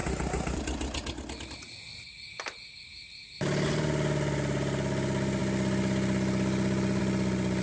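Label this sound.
diesel engine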